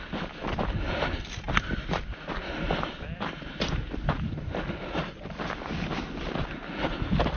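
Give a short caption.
Footsteps of a person walking at a steady pace over dry, gravelly dirt, crunching through dry grass and brush.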